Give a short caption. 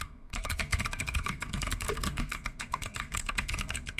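Fast, continuous typing on an ABKO K645 mechanical keyboard with GTMX blue clicky switches: a rapid run of sharp key clicks.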